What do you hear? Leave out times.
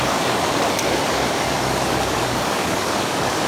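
River water rushing steadily over a low stepped weir, a constant close wash of white water.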